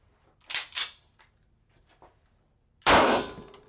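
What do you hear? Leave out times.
Four 9mm full-metal-jacket handgun shots fired into a laptop.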